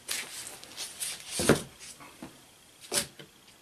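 Comic books in plastic bags being handled: bag rustling and a few short knocks, the loudest about one and a half seconds in and another about a second and a half later.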